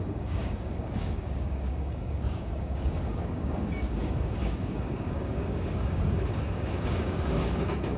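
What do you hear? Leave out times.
Empty container flat wagons of a freight train rolling past: a steady low rumble of steel wheels on rail, broken by irregular metallic clanks and clicks.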